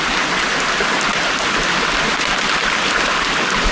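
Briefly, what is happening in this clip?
Light rain falling: a faint steady hiss with scattered sharp taps of single drops at irregular intervals.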